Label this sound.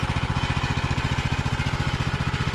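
mower engine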